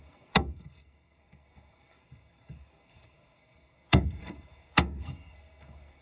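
Three heavy cleaver chops through meat onto a wooden cutting board resting on a pickup truck's metal tailgate. Each is a sharp knock with a short low ring: one about half a second in, then two close together about four and five seconds in.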